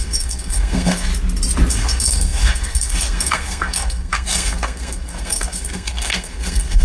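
Wet border terrier rolling and wriggling on its back on a bristly doormat to rub itself dry: scratchy rubbing of fur on the mat in irregular strokes, with its collar jingling.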